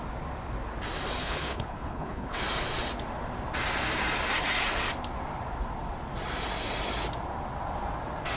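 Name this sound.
airbrush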